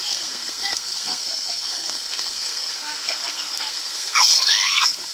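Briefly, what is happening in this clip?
Children's voices calling out.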